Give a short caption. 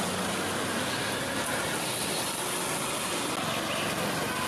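Street traffic on a wet road: cars and auto-rickshaws passing, with engine noise and the hiss of tyres on the wet surface.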